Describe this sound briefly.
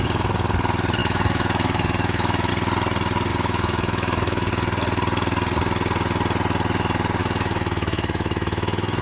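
Go-kart's small horizontal-shaft pull-start engine, freshly started, idling steadily at an even pitch.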